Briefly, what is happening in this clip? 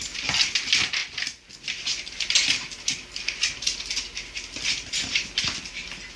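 Irregular clicking and skittering of a dachshund's claws on a vinyl floor as it plays, mixed with knocks and rattles of a tennis ball and a plastic laundry basket being nosed and shoved.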